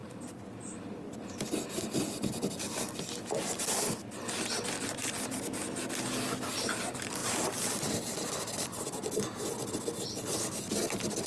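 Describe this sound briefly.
Dark wood stain being rubbed onto a wooden frame by hand: soft, irregular scratching and rubbing, with a few light knocks as the frame is moved about.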